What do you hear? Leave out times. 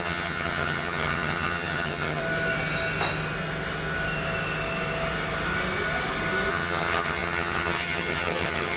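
Eight-spindle flange drilling machine running, its drills cutting through a steel flange with a steady mechanical whine.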